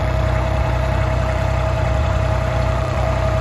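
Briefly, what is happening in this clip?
The Ford 1900 tractor's three-cylinder diesel engine is running steadily at idle.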